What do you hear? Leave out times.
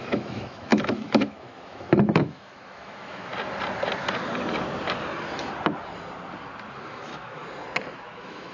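Hand work on a wheelbarrow wheel's axle nut: clicks and clinks of an adjustable wrench on the nut.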